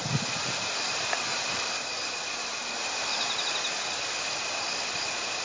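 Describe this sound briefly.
Steady outdoor ambience: an even hiss with a constant high-pitched insect drone.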